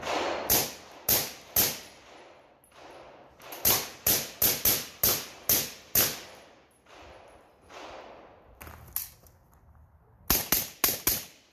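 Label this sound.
suppressed rifle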